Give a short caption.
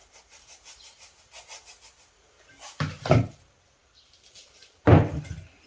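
A few knocks.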